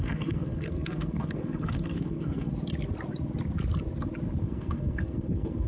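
Choppy water lapping and splashing against the hull of a small boat, with many small irregular slaps over a steady low rumble.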